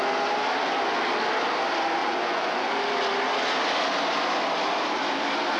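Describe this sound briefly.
A pack of stock car V8 engines racing at full throttle. Several engine notes overlap and rise and fall in pitch as the cars go around the turns, with no break.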